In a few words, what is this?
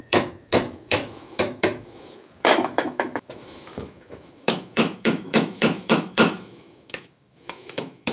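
hammer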